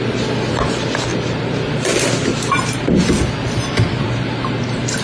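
Silicone spatula scraping and pressing thick icing into a bowl: soft wet squishes and a few light knocks against the bowl, the loudest about two and a half seconds in, over a steady low hum.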